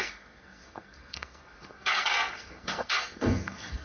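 Light plastic rustling and knocks from handling the hinged front panel and filters of a wall-mounted split air conditioner. The noises are brief and scattered: one at the very start, then several from about two seconds in until near the end.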